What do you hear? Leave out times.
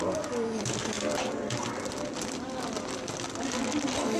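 Plastic zip-top bag crinkling and rustling in a run of quick, irregular crackles as it is handled and rummaged through.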